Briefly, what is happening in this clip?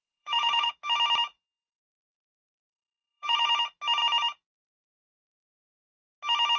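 Phone ringing in a classic double-ring pattern.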